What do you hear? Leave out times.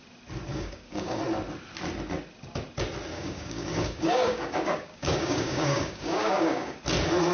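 Fret slot saw drawn back and forth across a guitar fingerboard, cutting a fret slot to depth.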